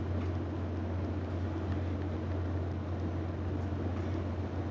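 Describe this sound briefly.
Steady rumble and low hum inside a moving commuter train's passenger car.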